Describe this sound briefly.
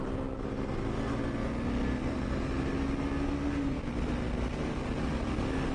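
Single-cylinder motorcycle engine running at road speed under the rider.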